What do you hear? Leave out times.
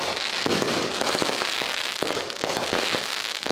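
Multi-shot consumer firework cake firing a rapid, unbroken string of launches and aerial bursts, one bang after another with no pause.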